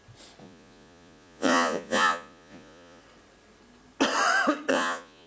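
A person coughing: two double coughs, the first about one and a half seconds in and the second about four seconds in, each starting abruptly and loud. Before them come a few faint clicks.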